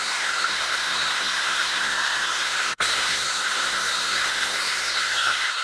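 Handheld electric circular saw ripping lengthwise through a hardwood block: a steady, loud motor whine with cutting noise. It breaks off for an instant a little past halfway, and its pitch sags near the end before it stops.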